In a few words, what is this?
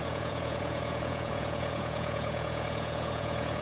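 tractor engine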